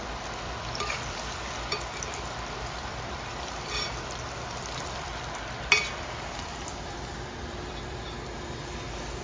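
Cornstarch-coated pork tenderloin pieces deep-frying in a stainless steel pan of hot oil, a steady sizzle. A few sharp clicks of a metal utensil against the pan, the loudest about five and a half seconds in.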